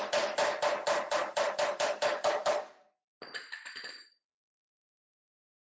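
Rapid hammering on the sheet-metal body of a Daihatsu Hijet micro truck, about five ringing blows a second, stopping about two and a half seconds in. A second later comes a brief clink of metal hand tools being set down, then near silence.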